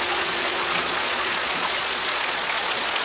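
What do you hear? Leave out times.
Steady rain falling.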